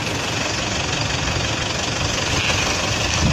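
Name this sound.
car engine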